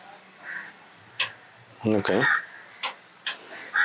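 A pause in conversation with low room tone, broken by a few sharp isolated clicks and one short spoken "okay" about two seconds in.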